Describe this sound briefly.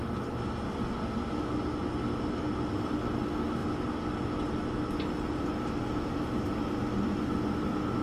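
Battered onion rings frying in oil in a cast-iron skillet: a steady sizzle and bubble.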